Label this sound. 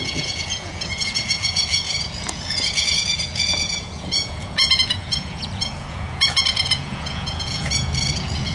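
animal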